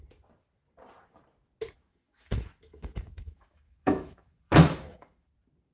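Wooden shelf boards knocking against each other and against a work table as they are handled and set down: a series of separate hollow knocks, the loudest thump about two-thirds of the way through.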